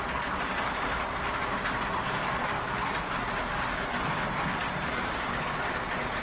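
HO-scale model train running on the track: a faint rolling rattle of wheels, with irregular small clicks over rail joints.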